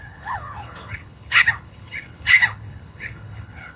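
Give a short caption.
Grey francolins calling.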